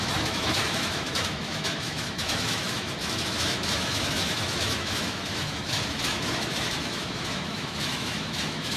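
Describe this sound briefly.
Heavy-gauge purlin roll forming machine running, its chain drive and forming roller stations giving a dense, irregular metallic clatter.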